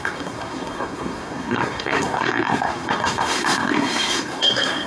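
Spoon beating thick gram-flour (besan) batter in a glass bowl: a run of wet slapping, scraping strokes from about two seconds in, then a short clink of the spoon against the glass near the end.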